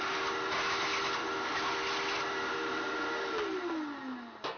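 Shop vacuum running with a steady whine as its hose sucks debris out of a chainsaw's flywheel fan housing. About three seconds in it is switched off and the motor's pitch falls as it winds down. There is a sharp knock shortly before the end.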